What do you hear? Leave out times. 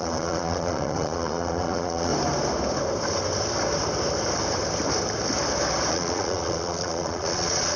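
Steady rush of wind and choppy sea water around a moving catamaran, with a faint steady hum underneath.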